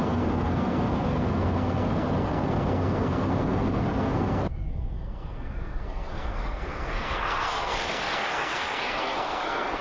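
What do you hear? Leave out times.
Onboard sound of a jet-powered RC car at speed on a runway: a loud, steady rush of wind, tyres and engine, broken by abrupt cuts.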